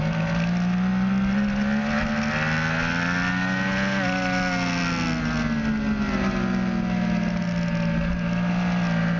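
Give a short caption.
Sport motorcycle engine at high revs on a racetrack, with wind rushing past.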